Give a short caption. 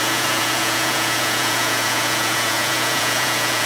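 ANMEC BL330E metal lathe running during turning cuts.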